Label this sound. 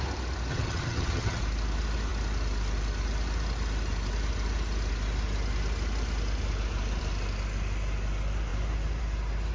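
car engine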